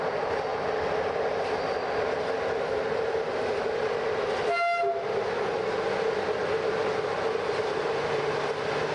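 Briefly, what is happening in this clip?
Two Electroputere electric locomotives, CFR classes 43 and 40, hauling a train of tank wagons approach and pass.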